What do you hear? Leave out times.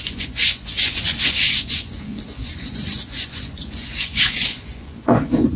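Gloved hands rubbing and handling an old wooden-handled screwdriver, a quick series of brushy rubbing strokes. Later come a few knocks and clatters as the screwdriver is moved and set down on the wooden tabletop.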